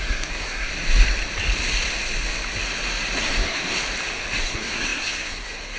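Rushing, splashing whitewater of a river rapid around an inflatable raft's bow, with low buffeting on the camera microphone. The water noise is loudest about a second in and eases towards the end as the raft runs out into calmer water.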